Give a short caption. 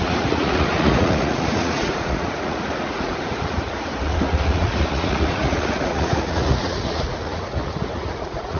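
Sea waves washing in and breaking over shoreline rocks.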